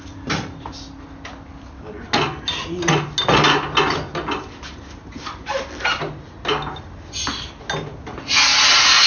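A wheel and tire knocking and rubbing as it is set onto a tire changer's turntable, then a loud air hiss of about two seconds near the end as the changer's pneumatic clamps are worked to grab the rim.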